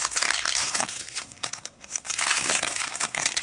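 Foil wrapper of a Topps Chrome trading-card pack crinkling as it is torn open and handled, in two spells of crackling with a short lull between.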